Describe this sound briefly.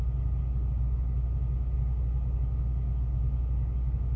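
Steady low rumble of an idling diesel truck engine.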